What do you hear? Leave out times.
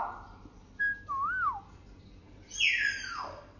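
Hill myna whistling.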